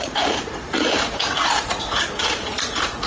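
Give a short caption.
Crisp fried instant noodle strips being bitten and chewed close to the microphone: loud, irregular crunches, some in quick clusters, with softer chewing between them.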